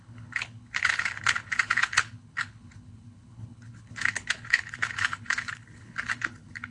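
Angstrom Valk 2 2x2 speedcube being turned quickly in a solve: runs of rapid plastic clicks and clacks as the layers snap round, with a pause of about a second and a half midway.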